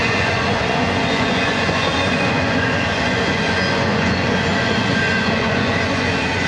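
Empty double-stack intermodal well cars of a freight train rolling past: a loud, steady rumble and rattle of steel wheels on rail, with thin steady ringing tones from the wheels running through it.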